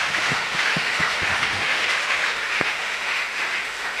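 Congregation applauding, many hands clapping steadily and easing off slightly toward the end.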